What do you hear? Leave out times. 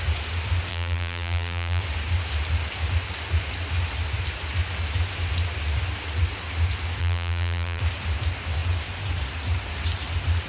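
Steady rain falling: an even hiss with occasional sharper drop ticks, over a low rumble that keeps rising and falling.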